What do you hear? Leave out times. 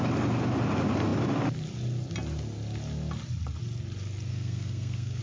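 Cabbage and mustard greens sizzling as they are stir-fried in a wok with a spatula.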